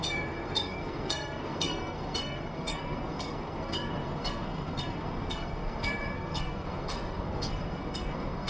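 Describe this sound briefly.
Chicago and North Western bi-level passenger train and its diesel locomotives rolling past at close range.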